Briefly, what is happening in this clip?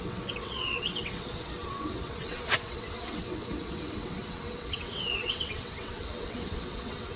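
Honeybees humming around an open top-bar hive while a comb is lifted out, over a steady high insect drone.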